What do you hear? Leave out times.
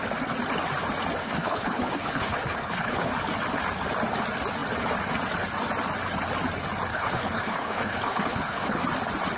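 Small shallow stream running steadily, water spilling over a low step of rocks and splashing into a shallow pool.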